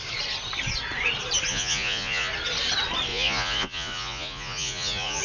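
Many caged songbirds chirping and calling at once, a dense overlapping chorus of short high chirps and whistles, with a single sharp click about three and a half seconds in.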